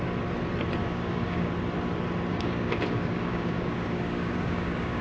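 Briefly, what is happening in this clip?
Steady electrical hum of a running outdoor air-conditioning condenser unit.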